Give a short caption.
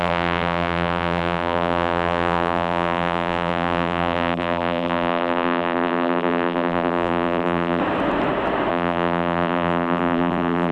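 Airbus A350's two Rolls-Royce Trent XWB turbofans: a steady jet rumble and whine as the airliner passes low on final approach and lands.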